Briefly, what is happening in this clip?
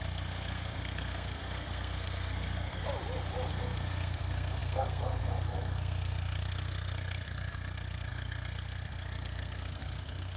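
Ford-Ferguson 2N tractor's four-cylinder flathead petrol engine running steadily at low speed as the tractor drives slowly. A dog barks now and then, in short clusters of one to three barks.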